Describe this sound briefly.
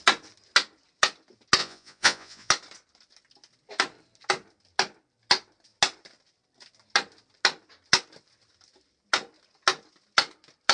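Wooden mallet striking a hand chisel as it cuts into a log.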